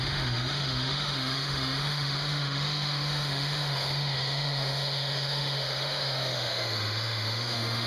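Diesel pulling tractor running flat out under load as it drags the weight sled down the track, a steady engine note that dips slightly in pitch about six and a half seconds in.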